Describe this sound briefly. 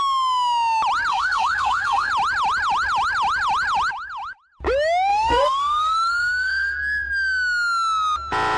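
A run of US fire truck and police car sirens, one pattern after another: steady blaring horn-like tones, a slow wail rising and falling, a fast warbling yelp, a stepped two-note hi-lo, and rapid pulsing. Several of the wails speed up into the yelp.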